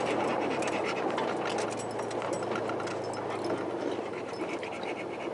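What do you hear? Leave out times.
Old 4x4 driving slowly over a dirt track, heard from inside the cab: a low engine running under the noise of tyres on dirt.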